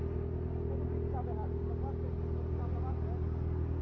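Motorcycle engine running steadily at low revs, close up, with faint voices in the background.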